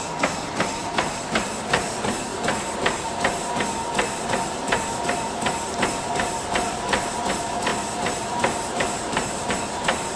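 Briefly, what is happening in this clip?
A person running on a motorized treadmill.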